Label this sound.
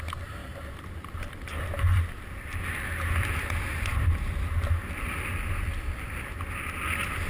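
snow sliding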